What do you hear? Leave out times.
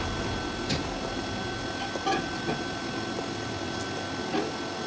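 Knife trimming the stem ends off green chillies over a plastic basket.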